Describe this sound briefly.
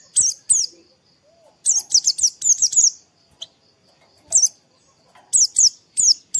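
White-eye (pleci) singing.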